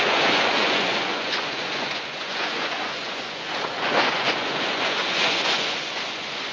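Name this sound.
ocean surf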